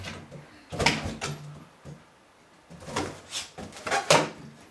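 Inflated balloon being pawed and mouthed by a dog against a wooden hearth shelf: a series of rubbery bumps and scrapes. One comes right at the start, another about a second in, and a quick cluster follows around three to four and a half seconds in.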